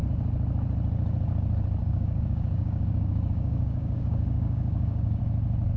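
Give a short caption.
Harley-Davidson big-twin V-twin motorcycle engine running steadily under way on a gravel road.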